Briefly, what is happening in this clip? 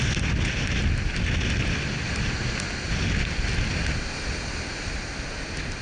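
Heavy storm surf crashing and seething on a rocky shore.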